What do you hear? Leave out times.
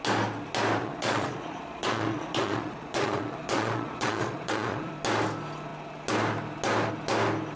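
Hand hammer striking a hot steel blank on an anvil to straighten it, each blow sharp with a short ring.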